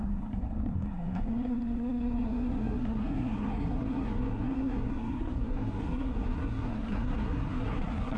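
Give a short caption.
1966 TVR Grantura's 3.5-litre V8 through its custom exhaust, heard from a camera on the car, accelerating up through the gears.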